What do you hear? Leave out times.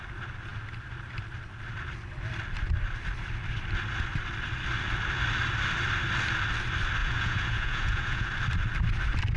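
Giant Trance Advanced full-suspension mountain bike ridden fast over a rocky moorland track: tyres rumbling over stones, with frequent sharp knocks and rattles from the bike as it hits rocks.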